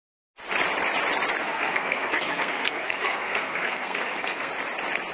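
Crowd applauding: dense, steady clapping that starts abruptly about half a second in.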